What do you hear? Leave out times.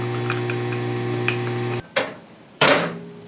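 Dishes and utensils clattering and clinking in short bursts.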